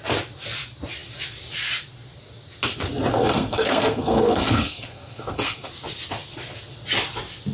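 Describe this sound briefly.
Small knocks and rustling from handling a tray and bowl of fresh mung bean sprouts.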